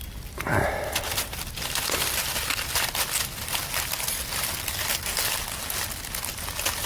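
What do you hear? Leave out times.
Dry dead leaves and twigs crackling and rustling under a hand as ramp leaves are picked.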